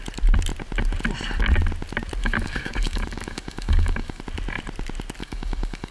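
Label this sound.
snowmobile engine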